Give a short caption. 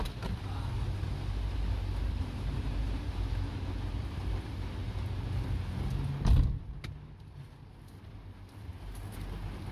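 Low vehicle rumble heard from inside a vehicle cab.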